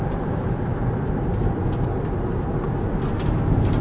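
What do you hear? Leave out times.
Car driving, heard from inside the cabin: a steady engine and tyre rumble.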